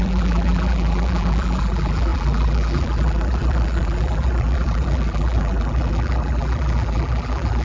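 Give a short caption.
John Deere 310SJ backhoe's four-cylinder diesel engine running steadily as the machine is driven over gravel.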